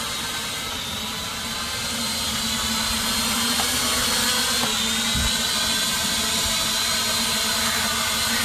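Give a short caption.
Quadcopter drone's propellers whining in flight, the pitch wavering up and down as the motors speed up and slow.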